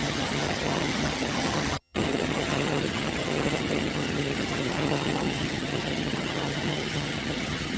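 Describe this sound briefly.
Steady rush of surf breaking on a sandy beach, mixed with wind rumbling on the microphone.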